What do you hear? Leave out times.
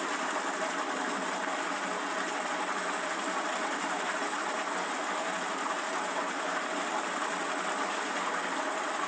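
Electric agitator motor on a liquid detergent mixing tank running steadily and stirring the liquid, a dense even machine noise with a thin, steady high whine on top.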